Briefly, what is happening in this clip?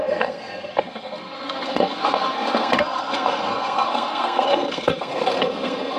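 Battery-powered Plarail toy train running on plastic track: a steady whine from its small motor and gears, with frequent clicks as the wheels cross the rail joints.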